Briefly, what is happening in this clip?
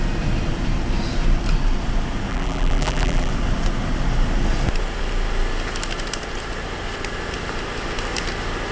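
Garbage packer truck engine running steadily.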